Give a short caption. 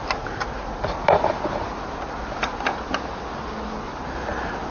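Light, irregular metal clicks and taps of a spanner working the clutch cable adjuster nuts on a Zontes Tiger 125cc motorcycle engine.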